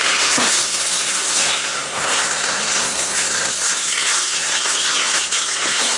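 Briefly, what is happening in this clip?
Chicken with peppers and onions sizzling in a nonstick frying pan while being stirred with a wooden spatula, the spatula knocking against the pan a few times.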